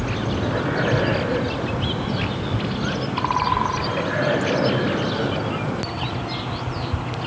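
Small birds chirping and twittering on and off over a faint low rumble, with a single sharp click about five and a half seconds in.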